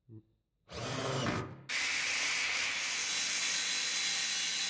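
A cordless drill runs briefly, driving a screw through a perforated steel strap. Then, about two seconds in, an angle grinder cuts steel with a steady high-pitched whine.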